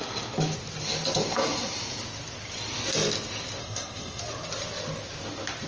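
Light handling knocks and taps as a plastic cutting-board slide strip is pushed into place against a steel press frame, with one sharper knock about three seconds in.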